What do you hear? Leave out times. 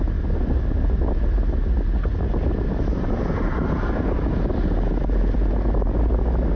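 Car driving, with a steady engine and road rumble heard from inside the cabin.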